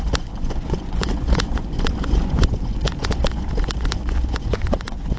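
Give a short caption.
Hardtail mountain bike ridden fast over a rough gravel and dirt trail, heard through a camera taped to the handlebars: constant rattling and irregular knocks from the bars and frame as the wheels hit stones and bumps, over a heavy low rumble.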